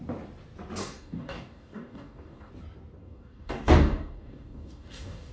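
A door being handled: a few soft knocks and clunks, then one loud thump about three and a half seconds in.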